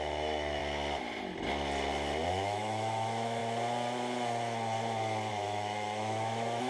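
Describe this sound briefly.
A two-stroke gas cut-off saw fitted with an abrasive cutoff wheel, cutting through a steel truck leaf spring.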